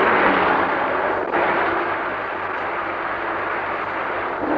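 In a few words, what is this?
traffic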